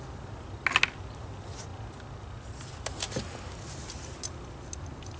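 Small steel sewing-machine hook and shuttle parts clicking against each other as they are handled in the fingers: a quick cluster of three clicks about half a second in, then a few lighter ticks.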